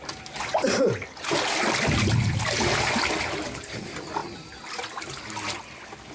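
Water splashing and sloshing in a concrete fish-holding tank as a man wades through it grabbing catla fish by hand. The splashing is loudest about one to three seconds in, then settles to quieter sloshing.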